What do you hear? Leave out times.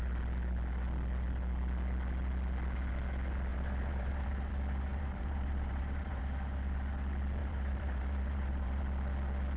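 Zetor 7011 tractor's four-cylinder diesel engine running at a steady speed under way, a constant low drone heard from inside the cab.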